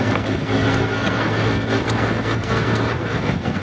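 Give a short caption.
Wind buffeting the microphone over a Yamaha scooter's engine running at road speed.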